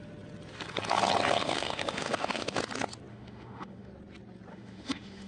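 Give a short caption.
Car tyre rolling over and crushing hollow plastic toys in a net bag: three bursts of crackling, snapping plastic.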